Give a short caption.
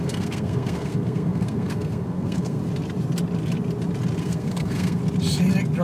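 Steady road and engine noise heard from inside the cabin of a moving car, a constant low rumble with a few faint clicks.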